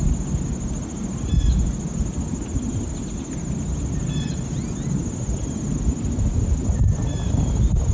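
Crickets trilling steadily at a high pitch, with a few faint short chirps scattered through. A low rumble of wind on the microphone runs underneath and gusts harder near the end.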